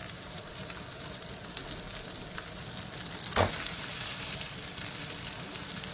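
Sausages frying in a pan, a steady sizzle with scattered crackles. A single knock comes a little under three and a half seconds in, as onion chunks go into the pan.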